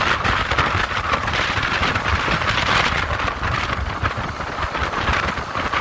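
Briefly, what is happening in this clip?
Steady rushing wind and road noise of a motorcycle ridden at motorway speed, with a low rumble beneath.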